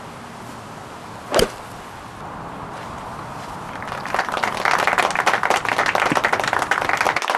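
A single sharp crack of a golf club striking the ball about one and a half seconds in, followed from about three and a half seconds in by applause that builds and keeps going.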